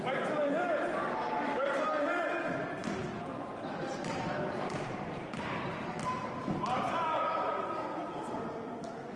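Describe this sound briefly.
A basketball bouncing on a gym floor in a game, short sharp knocks that echo in the large hall, with players and spectators shouting over them.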